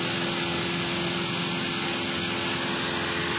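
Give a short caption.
Cessna 172's single piston engine and propeller droning steadily in flight, heard from inside the cabin under a dense rush of air noise.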